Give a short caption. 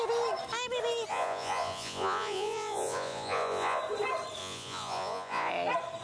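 A small terrier-mix dog whining and yipping in short high-pitched calls, mixed with a woman's soft cooing baby-talk.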